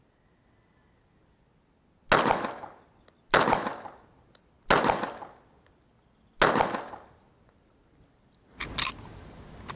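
Four semi-automatic pistol shots, spaced a little over a second apart, each with a short echo. Near the end come a few sharp metallic clicks as the pistol's slide is worked.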